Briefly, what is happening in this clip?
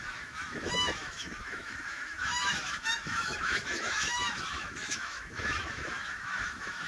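A flock of domestic geese honking, short calls repeating again and again, often overlapping.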